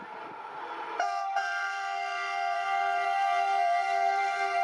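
Indian Railways diesel locomotive approaching with a low engine rumble, then sounding its multi-tone air horn about a second in. The horn chord is held steadily, with a brief break just after it starts, for nearly four seconds, and cuts off abruptly at the end.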